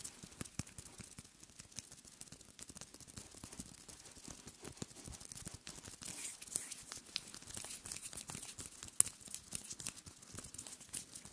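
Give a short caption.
Close-miked ASMR hand sounds: palms and fingers rubbing and kneading together, a dense crackle of skin friction with small clicks.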